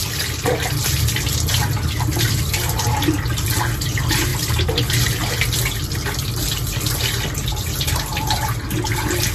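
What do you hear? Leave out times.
Tap water running steadily into a sink while a foamy facial cleanser is rinsed off the face by hand, with irregular small splashes throughout.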